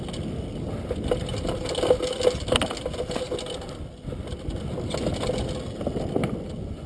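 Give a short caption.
Mountain bike descending a rough dirt trail: a continuous rattling clatter from the bike's chain, frame and parts, with frequent knocks as it goes over bumps.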